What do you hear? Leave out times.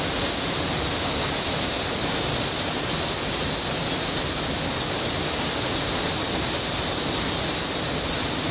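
Waterfall plunging into a pool: a steady, even rush of falling water.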